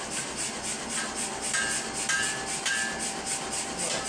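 Blacksmith's hand hammer striking a red-hot bar on an anvil while forging an ornamental leaf: a steady run of blows, about three a second, with a few harder strikes near the middle that ring briefly.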